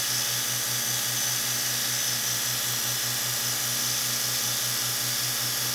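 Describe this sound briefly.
Electric belt grinder running with a steady hum and an even hiss as an usuba knife blade is held against the abrasive belt, grinding off rust.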